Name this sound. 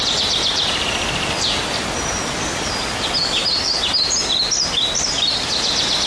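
animal calls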